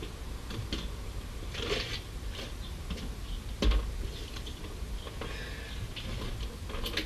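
Light clicking and rustling as a rooftop tent's fabric and fittings are handled by hand, with one sharp knock about three and a half seconds in.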